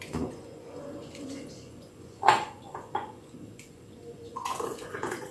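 A hand working soaked rice in a plastic bowl of water, making small splashes and drips. The sharpest splash comes a little before halfway, with a cluster of sloshing near the end.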